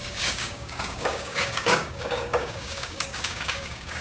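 Plastic packing wrap crinkling and rustling as it is pulled off a yoke part by hand, in a run of short scrunches.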